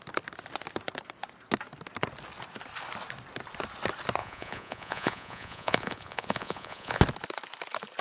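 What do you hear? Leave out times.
Steady rain.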